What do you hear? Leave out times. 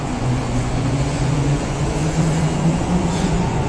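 Keikyu local train approaching the station platform: a rumble that grows louder.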